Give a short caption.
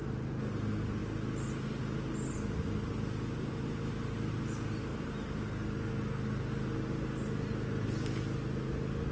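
Lawn mower engine running steadily at constant speed, with faint bird chirps now and then.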